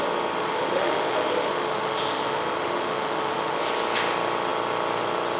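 A steady mechanical hum at a constant level, with a few faint short clicks partway through.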